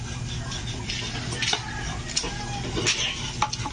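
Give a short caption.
A bolo knife scraping the hair off a scalded pig's skin in short, irregular strokes.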